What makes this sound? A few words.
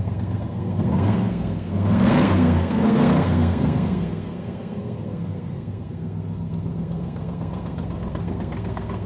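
car engine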